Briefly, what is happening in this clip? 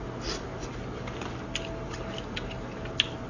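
Eating king crab: chewing and mouth smacks, with scattered sharp clicks and cracks as the meat is bitten and pulled from the shell.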